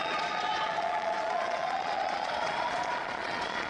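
Audience applauding steadily, a dense patter of many hands, with a few voices calling out among it.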